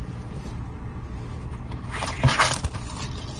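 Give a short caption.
Handling sounds at a desk: notebooks and papers being picked up, shuffled and set down, with scattered clicks, taps and a few longer rustles of paper.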